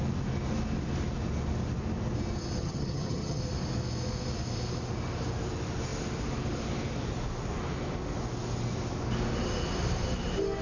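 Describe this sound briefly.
Amtrak passenger train approaching and passing directly underneath.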